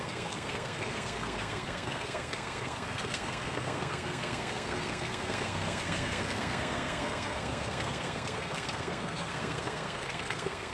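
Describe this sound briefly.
Steady heavy rain, with runoff pouring in streams from a roof edge and splashing down onto the person standing under it and the wet pavement.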